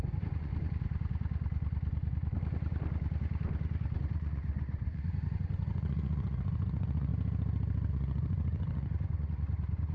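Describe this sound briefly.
Yamaha XVS 650 Drag Star Classic's air-cooled V-twin engine running at low road speed.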